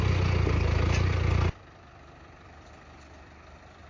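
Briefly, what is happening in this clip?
Tractor diesel engines running, mostly idling steadily, in several clips joined by abrupt cuts. Part way through.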